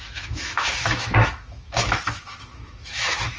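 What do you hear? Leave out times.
Pages of a hardcover picture book being turned and pressed flat by hand: several short, soft paper rustles.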